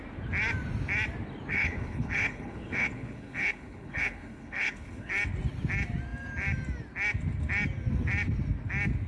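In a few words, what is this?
water bird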